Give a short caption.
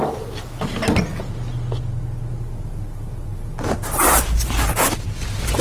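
Clothes being handled and a leather boot being laced in a small room: a series of short rustles, soft knocks and clicks.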